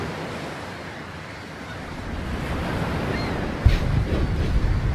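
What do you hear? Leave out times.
Ocean surf washing on a beach, a steady rushing noise that fades in from silence and slowly swells.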